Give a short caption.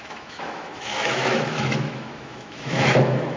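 A pickup truck being pushed by hand along an alignment rack onto the turntables.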